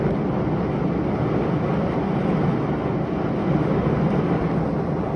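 Steady rushing noise of a thunderstorm, strongest in the low and middle range, even throughout with no distinct thunderclap.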